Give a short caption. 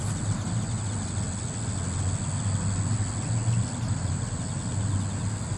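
Small electric ornithopter flying overhead, its brushless motor and flapping gearbox giving a faint steady whine over a low rumble.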